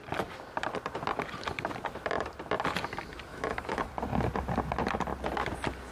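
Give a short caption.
Irregular clicks, taps and crackles of fingers pressing and rubbing a carbon-fibre dive plane against the plastic front bumper to seat its double-sided tape.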